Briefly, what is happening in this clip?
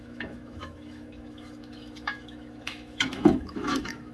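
A differential cover knocking and scraping against a small parts washer's tub as it is scrubbed with a solvent-fed brush, with cleaning fluid dripping and splashing. Irregular sharp clanks are heard over a steady low hum.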